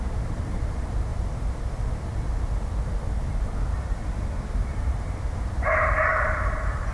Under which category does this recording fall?
Soundscapes > Nature